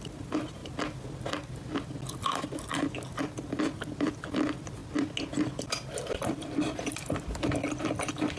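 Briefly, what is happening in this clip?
Close-up crunching and chewing of wet, paste-coated chalk.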